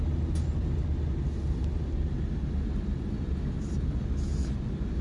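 Steady low rumble of a small bus driving on a dirt road, heard from inside the cabin: engine and road noise, with a few faint high-pitched rattles.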